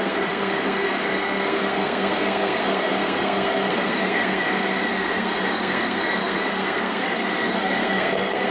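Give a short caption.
Electric stand mixer running steadily at speed, beating a thick shortening-and-margarine icing as powdered sugar and lemon juice are added, with a steady motor whine.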